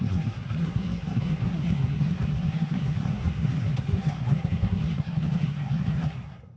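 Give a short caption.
Turbocharged Mustang drag car's engine idling steadily as the car rolls slowly, a deep low rumble heard from inside the stripped cabin.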